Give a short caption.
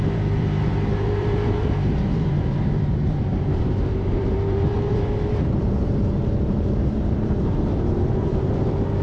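Ducati Diavel motorcycle engine under way over steady wind rush: it runs steadily.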